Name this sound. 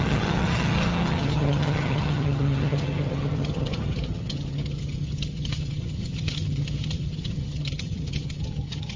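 fire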